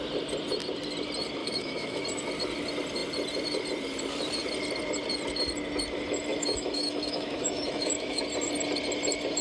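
Hydraulic pump drive of an RC Liebherr 960 SME excavator model running with a steady buzzing whine and fine rapid pulsing, its pitch dipping slightly about three and a half seconds in.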